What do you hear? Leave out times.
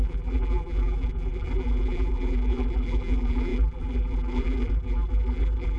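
Motorcycle cruising at steady highway speed: a deep, constant wind rumble on the bike-mounted microphone, with the engine's steady drone underneath.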